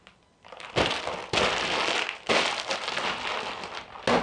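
Plastic bubble wrap being handled and crumpled: a crackling rustle in several stretches, then a single sharp snap near the end.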